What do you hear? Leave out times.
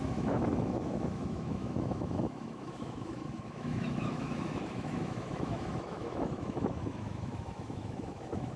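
Motorcycle engine running while riding along, with wind rushing over the microphone.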